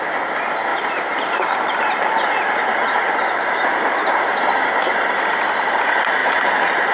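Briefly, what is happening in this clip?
J72 0-6-0T steam tank locomotive working a passenger train, heard from a distance as a steady noise.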